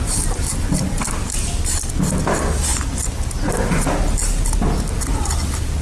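Knife blade scraping along a raw fish's skin to clean it, a quick series of short, sharp scratchy strokes, about three a second.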